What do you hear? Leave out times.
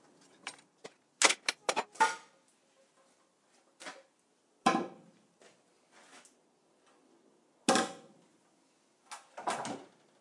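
Hardwood boards and pipe clamps being handled, with scattered knocks and clunks of wood.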